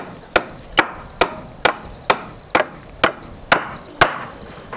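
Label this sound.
hammer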